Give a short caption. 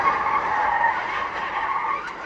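A car collision.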